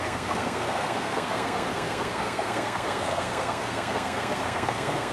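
A steady, even rushing noise with no separate events, like outdoor ambient wash.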